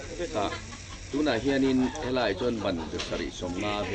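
A man speaking, his voice carried through the whole stretch in short phrases.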